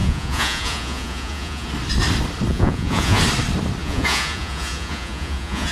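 Pakistan Railways passenger coaches rolling past close by. The wheels clatter over the rail joints in irregular bursts above a steady low rumble.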